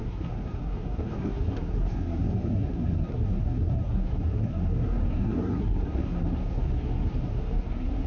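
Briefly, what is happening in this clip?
A vehicle driving on a rough dirt road, heard from inside the cab: engine running and tyre and road rumble, a steady low rumble.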